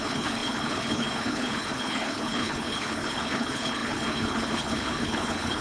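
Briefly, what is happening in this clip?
Geared bench lathe running steadily while turning down a steel bar, its head gearing giving a constant whine of several steady high tones over a continuous metallic running noise.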